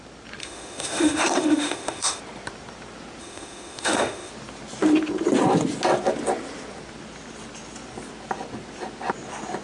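Handling noises: rubbing and knocks in short bursts as a stitched leather wallet and tools are moved about on a desk, with one sharp click about two seconds in and a few faint clicks near the end.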